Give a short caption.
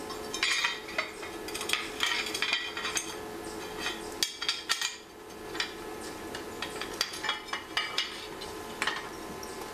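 Aluminium bars, bolts and a cast aluminium hinge clinking and clattering against each other and the concrete floor as they are handled and fitted together.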